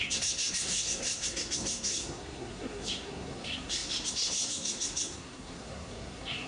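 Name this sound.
bird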